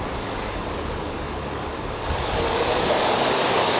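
Wind buffeting the microphone with a low rumble. About two seconds in this gives way to a louder, steady rushing hiss of indoor market ambience among the live seafood tanks.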